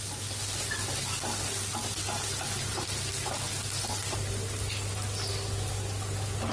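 Sliced onions sizzling in hot oil in a non-stick wok, stirred with a wooden spatula that scrapes and taps against the pan. The sizzle grows louder near the end.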